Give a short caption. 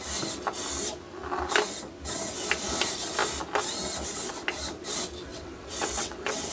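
Small hobby servos whirring in short stop-start bursts as they tilt a wooden labyrinth board back and forth under joystick control.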